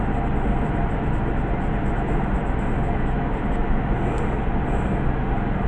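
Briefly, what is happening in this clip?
Graphite pencil drawing on paper, faint scratching strokes over a steady background hiss and hum.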